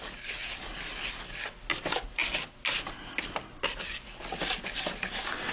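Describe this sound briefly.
Red silicone-coated balloon whisk stirring dry flour and ground spices in a mixing bowl: irregular soft scraping through the flour, with quick ticks as the wires knock the side of the bowl.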